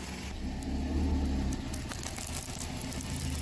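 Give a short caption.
Car engine running slowly with a steady low hum as the tyre rolls over and crushes things on asphalt.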